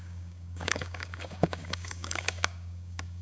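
Handling noise: quick crackles and clicks as a plastic fecal egg counting slide and the recording phone are moved about, with one sharp click about one and a half seconds in, over a steady low hum.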